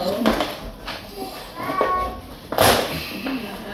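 A single sharp knock or bang just under three seconds in, preceded by a short high-pitched voice-like call.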